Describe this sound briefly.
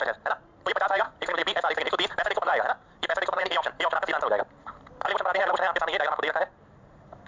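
Speech only: a man lecturing in short phrases with brief pauses.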